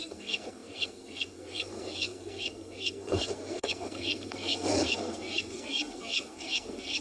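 A bird calling in a steady, even run of short high chirps, about three a second, with a brief low knock about three seconds in and a louder short sound about four and a half seconds in.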